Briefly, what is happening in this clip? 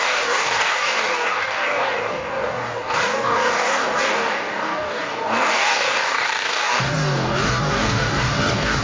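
LS V8-swapped Nissan 350Z drift car revving hard through a drift, its engine note rising and falling again and again as the revs bounce.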